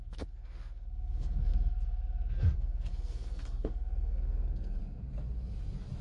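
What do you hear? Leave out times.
Honda Acty mini truck's small three-cylinder engine running while still warming up, heard from inside the cab as the truck is moved off slowly.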